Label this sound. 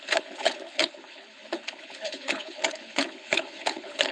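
food kneading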